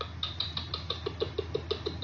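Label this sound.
phone tapping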